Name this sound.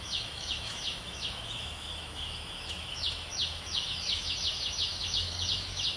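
animal call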